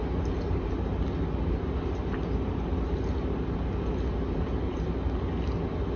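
A cat purring steadily close to the microphone, a continuous low rumble, with faint wet ticks from the cat's tongue as it licks a kitten.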